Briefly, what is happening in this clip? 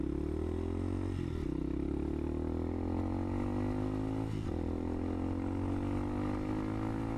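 Hawk 250 dual-sport motorcycle's single-cylinder engine pulling away from a stop and accelerating.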